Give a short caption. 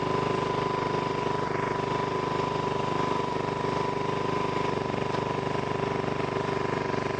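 Ryobi RYi2000 inverter generator's engine running steadily at an even pitch while it powers a load of light bulbs.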